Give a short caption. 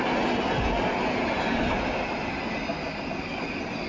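Passenger train passing close at speed, coaches running over the rails with a rhythmic clatter.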